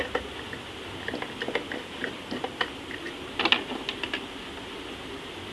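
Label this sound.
lamp holder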